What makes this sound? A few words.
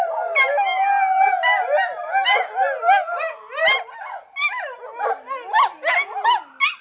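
dog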